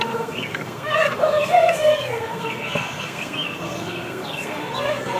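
Many children's voices outdoors, overlapping chatter and high calls with no single clear speaker.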